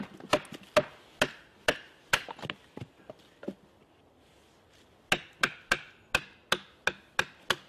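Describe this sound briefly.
Two bushcraft knives being batoned through upright wooden sticks: rapid, sharp knocks of wooden batons on the blade spines as the wood splits, from two people striking at once.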